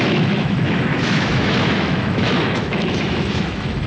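Naval gunfire during a night sea battle: a steady heavy rumble of guns and explosions with faint crackling, no single shot standing out.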